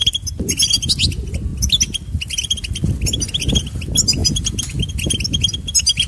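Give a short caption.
European goldfinch twittering: a steady run of rapid, high chirps and trills. A heavy, uneven low rumble runs underneath.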